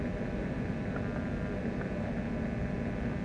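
Steady low hiss and hum of room tone through the lecture-hall microphone system, with a couple of faint ticks partway through.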